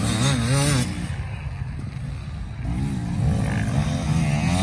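Enduro dirt-bike engines revving on a race course, their pitch rising and falling with each throttle blip and gear change. The engines fade back for a couple of seconds about a second in, then pick up again louder toward the end.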